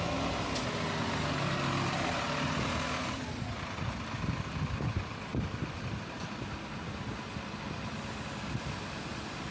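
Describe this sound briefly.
Mercedes Citaro city buses and street traffic driving past, engines running with tyre noise.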